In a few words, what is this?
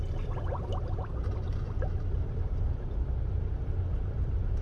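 quenching steel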